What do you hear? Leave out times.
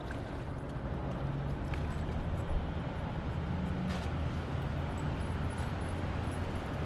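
Steady rushing of the MSC World Europa's foaming stern wake as the cruise ship runs at speed, with a deep low rumble beneath it.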